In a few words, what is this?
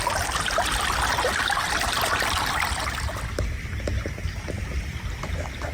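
stream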